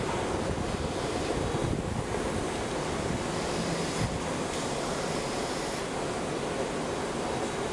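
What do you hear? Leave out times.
Inclined moving walkway running: a steady mechanical rumble from the moving treads and drive, with no clear breaks or strokes.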